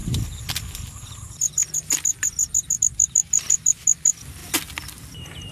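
An insect chirping in a fast, even series of high-pitched pulses, about six a second, starting about one and a half seconds in and lasting about two and a half seconds. Corn leaves rustle briefly as a hand parts them at the start.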